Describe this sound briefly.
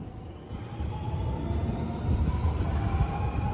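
Alstom Metropolis electric metro train pulling away from the platform.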